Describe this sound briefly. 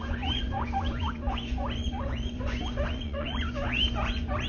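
Guinea pigs wheeking over and over from inside their travel carriers.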